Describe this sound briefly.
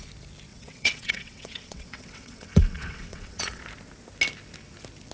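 Hard objects striking.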